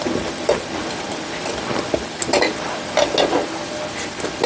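Hands pressing and adjusting sphagnum moss packed around an orchid in a glass bowl: soft rustling of the moss with a handful of light clicks and taps against the glass.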